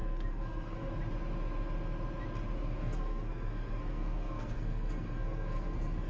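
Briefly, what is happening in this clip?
Valtra N91 tractor's diesel engine running steadily under load while pulling a plough, heard from inside the cab.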